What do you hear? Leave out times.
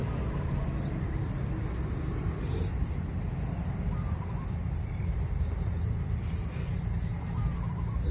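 Outdoor insect chorus.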